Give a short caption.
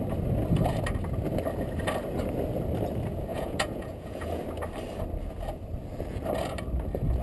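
Wind and water rushing past a sailboat's deck as a steady low rumble, with irregular clicks, knocks and rattles of sailcloth and rigging as the headsail is hauled down out of the roller-furler foil.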